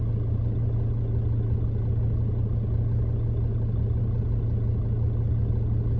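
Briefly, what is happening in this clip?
Steady road and engine rumble of a moving car heard from inside the cabin, a constant low hum with no changes.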